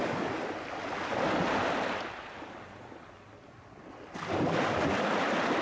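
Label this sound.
ocean waves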